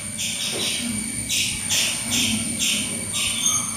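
Repeated short, high chirps, about two a second, over a faint steady high-pitched whine.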